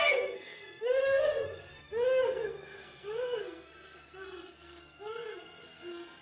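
A woman's high-pitched scream, followed by a string of short wailing cries about once a second that grow fainter, as she flounders in water.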